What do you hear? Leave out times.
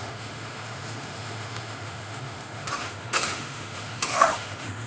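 Potato, bitter gourd and aubergine frying in a nonstick pan, sizzling softly as a spatula stirs and scrapes them.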